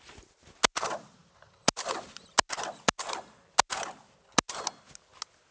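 Two hunters' shotguns firing at a passing flock of ducks: about six sharp shots spread over roughly four seconds, each trailing off in a short echo, with a faint seventh near the end.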